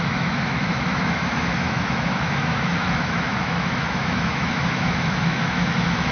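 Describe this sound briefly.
Airbus A350's Rolls-Royce Trent XWB jet engines at takeoff power as the airliner rolls down the runway.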